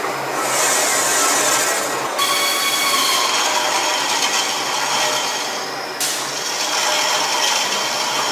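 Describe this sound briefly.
Large lathe turning a big rusty metal casting while a single-point tool bit cuts across its face, shearing off chips: a steady grinding hiss with a faint high whistle at times.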